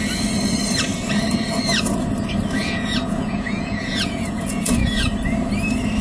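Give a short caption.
Peregrine falcon chick begging while being fed.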